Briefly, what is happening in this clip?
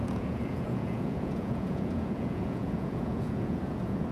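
Steady running noise of a 300 series Shinkansen at high speed, heard inside the passenger cabin: a loud, even rumble with a faint steady whine above it.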